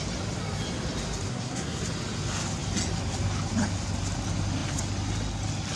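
A steady low mechanical hum with faint scattered ticks over it.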